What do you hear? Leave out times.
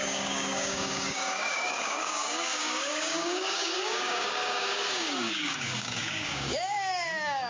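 Stunt motorcycle engines revving hard, the pitch rising and falling again and again, with tyre squeal as the rear tyres are spun in smoky burnouts to warm the cold tyres.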